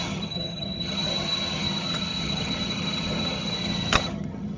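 DeWalt DCD771 20V cordless drill/driver running steadily for about four seconds, turning a bundle of wire strands held taut in pliers to form a wire helix. It stops with a sharp click about four seconds in.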